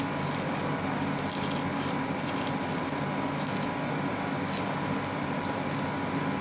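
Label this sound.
microphone noise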